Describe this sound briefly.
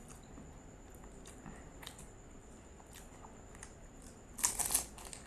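Close-miked chewing of a crispy aloo patty, with soft wet mouth sounds and small crackles throughout.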